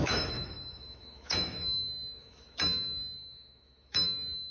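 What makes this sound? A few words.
hammer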